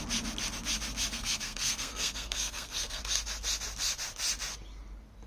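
Hand trigger spray bottle pumped rapidly, about five quick squirts of water a second, each a short hiss, misting onto a sealed paint panel; the spraying stops about four and a half seconds in. A bird chirps faintly near the end.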